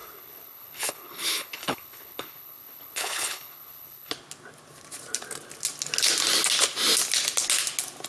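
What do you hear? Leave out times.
Foil Pokémon booster pack wrapper crinkling as it is handled.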